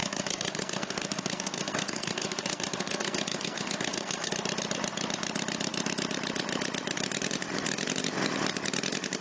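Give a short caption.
Homemade twin-cylinder engine made from two Briggs & Stratton single-cylinder engines, running unmuffled with both cylinders firing: a steady, rapid popping exhaust.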